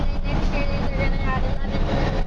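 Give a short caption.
Steady engine and road rumble heard inside the cab of a U-Haul moving truck on the move, with faint talking in the cab.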